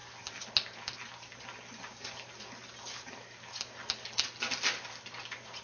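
English bulldog puppies moving about on newspaper: paper rustling and crinkling with scattered light clicks and scrabbles, busiest about four and a half to five seconds in.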